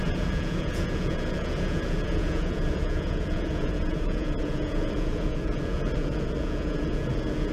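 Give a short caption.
Cargo ship engine-room machinery running: a loud, steady low rumble with hum tones.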